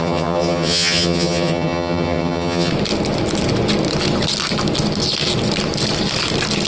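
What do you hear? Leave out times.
Plastic wrapper of a trading-card pack crinkling and crackling as it is cut and torn open, in a dense run of irregular crackles with a few louder ones.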